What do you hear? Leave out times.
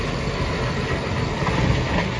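Backhoe loader's diesel engine running under load as its front bucket pushes and levels soil, the engine note swelling and easing as it works.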